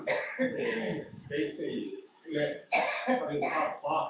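People talking at close range, with a throat-clearing sound among the talk.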